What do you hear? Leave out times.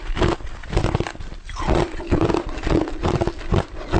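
Crushed ice being bitten and chewed right at a lapel microphone: dense, continuous crunching with no pause.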